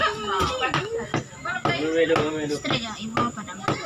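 Kitchen knife chopping on a wooden cutting board: about eight sharp, uneven strokes, roughly two a second.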